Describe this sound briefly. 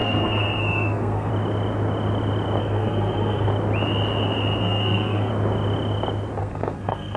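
Police whistles blown in repeated high blasts at two pitches, some long with a dropping tail and some short, over a rushing noise during a chase.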